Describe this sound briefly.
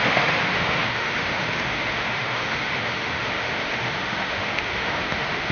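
Steady hiss of rain together with muddy floodwater rushing over rocks and ground.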